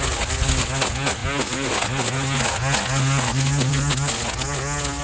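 Battery-powered electric trimmer running and cutting through overgrown vines: a steady buzz whose pitch dips and recovers as the cutter takes the growth, switched on at the start.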